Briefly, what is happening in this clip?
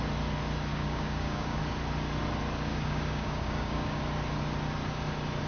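Outdoor city background noise with traffic.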